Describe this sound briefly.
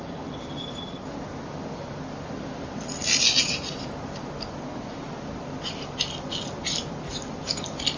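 Silicone spatula stirring marmalade, vegetable oil and sugar in a glass bowl.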